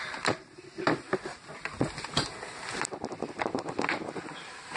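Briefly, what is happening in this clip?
Handling noise from small items on a tabletop: a dozen or so sharp, irregular clicks and light knocks, such as nail polish bottles and caps being picked up and set down.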